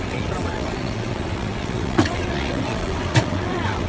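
Steady low machine hum with faint voices behind it, broken by two sharp clicks about two and three and a half seconds in.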